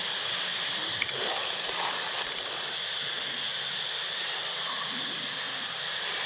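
Steady high-pitched insect buzz of outdoor ambience, one unchanging note, with a single faint click about a second in.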